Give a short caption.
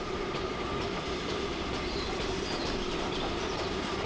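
GWR Hall-class 4-6-0 steam locomotive 6990 working a passenger train.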